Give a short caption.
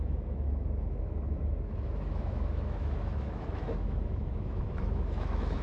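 Steady low rumble of a large ship's engine.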